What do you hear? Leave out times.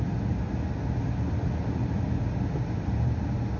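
Steady low drone of a truck's engine and tyres from inside the cab while cruising on the highway.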